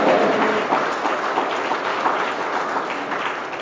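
A congregation applauding, the clapping slowly dying away toward the end.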